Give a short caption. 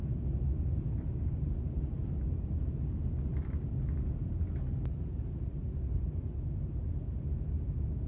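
Airbus A350-900's Rolls-Royce Trent XWB jet engines at takeoff power, heard inside the cabin as a loud, steady rumble through the takeoff run and into the climb.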